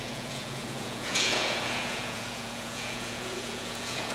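A short scraping rustle about one and a half seconds in as a magneto is eased round on its mounting on a Rolls-Royce Merlin 25 aero engine, with a few small clicks. A steady low hum runs underneath.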